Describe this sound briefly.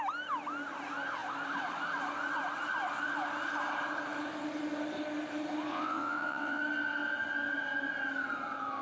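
A 2018 Pierce Enforcer fire engine responding.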